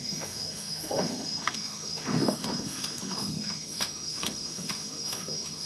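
Car cabin rattling and clicking as the car creeps over a rough dirt track, with irregular sharp clicks and a few duller knocks, over a steady high-pitched whine.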